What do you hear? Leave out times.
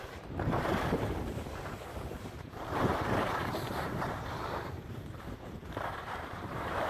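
Wind rushing over the microphone of a camera carried by a skier moving downhill, mixed with the hiss and scrape of skis on snow through the turns.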